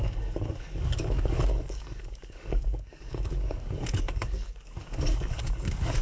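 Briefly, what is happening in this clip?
Dirt bike engine chugging at low revs, the throttle opened and closed in short blips over a rocky trail, with frequent knocks and clatter from stones and the bike's chassis.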